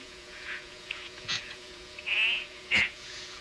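Telephone call audio during a pause in the conversation: a steady low hum on the line, with a few brief faint voice sounds and a sharp click about three seconds in.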